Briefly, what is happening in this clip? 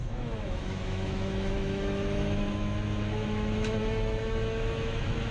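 Mazda RX-8 race car's rotary engine heard from inside the cockpit under hard acceleration.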